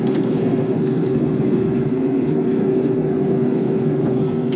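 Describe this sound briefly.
Steady noise of an airliner in flight, heard inside the cabin: the constant sound of air and engines at altitude.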